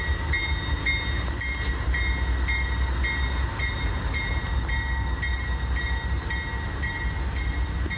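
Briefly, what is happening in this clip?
GE diesel-electric freight locomotives, a Dash 9-44CW leading, pulling slowly past with a steady low engine rumble.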